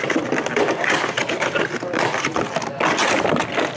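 Plastic wrapping being crinkled and handled: a dense, irregular run of sharp crackles.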